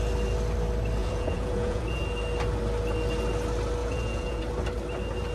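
Tracked skid steer's engine running steadily under load with a constant whine. A backup alarm beeps about once a second.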